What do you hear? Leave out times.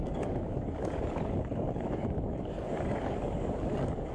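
Wind buffeting the microphone of a camera on a mountain bike riding fast down a rough gravel and dirt track, a steady loud rumble, with the Nukeproof Mega's tyres crunching over stones and scattered knocks and rattles from the bike.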